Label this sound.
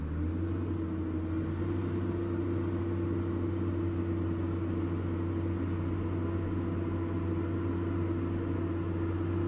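truck engine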